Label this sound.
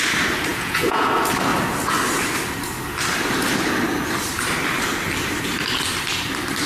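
knocks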